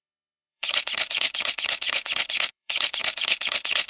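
Camera shutters clicking in rapid bursts, about eight clicks a second. They start just under a second in and pause briefly after about two and a half seconds.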